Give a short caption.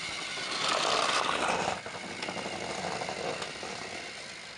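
Battery-powered Trackmaster toy train motor whining steadily as it pulls its trucks around plastic track.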